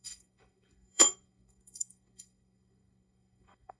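A couple of short scrapes of a kitchen knife on charred onion skin, then one loud, sharp metallic clink about a second in as the knife is set down on the counter, followed by faint rustling.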